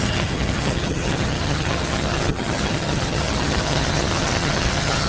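Steady street traffic noise: cars passing close by in slow traffic, a continuous low rumble of engines and tyres.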